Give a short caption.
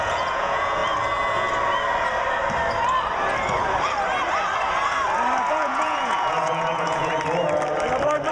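Basketball game sound in an arena: steady crowd chatter with sneakers squeaking on the hardwood court and the ball bouncing.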